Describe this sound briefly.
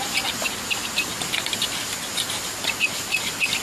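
Small cooking pot being scrubbed by hand at the water's edge.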